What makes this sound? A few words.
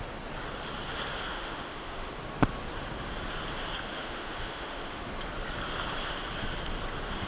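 bow wave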